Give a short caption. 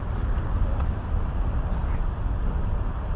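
Steady city road traffic: car engines and tyres rumbling as vehicles pass through an intersection.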